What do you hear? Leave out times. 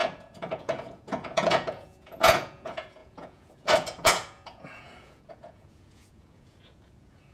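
Irregular metal clanks, clicks and knocks, some ringing briefly, as a Jeep Wrangler JL's Metalcloak lower control arm and its mounting bolts are worked into the frame brackets.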